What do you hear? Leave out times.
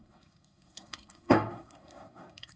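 Kitchen work sounds.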